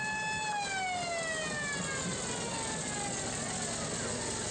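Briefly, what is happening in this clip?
Fire truck siren wailing in three slow cycles, each rising in pitch, holding.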